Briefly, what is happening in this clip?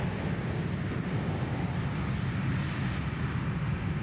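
Jet engines of a jetBlue Airbus airliner running at taxi power.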